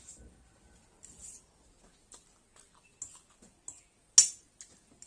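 Close-up eating sounds: noodles being chewed, with scattered short clicks of a metal fork against a stainless steel plate. The loudest is a single sharp click about four and a half seconds in.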